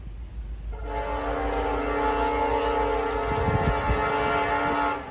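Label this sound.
train horn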